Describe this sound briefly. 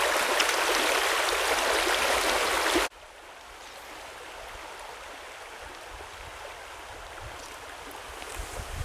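Small stream flowing over a fallen branch and snags, a steady rushing and gurgling of water.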